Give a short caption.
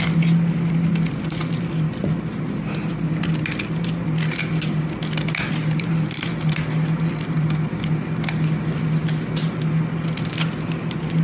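A snap-off utility-knife blade shaving thin curls off a bar of soap: many short, crisp scraping crackles, over a steady low hum.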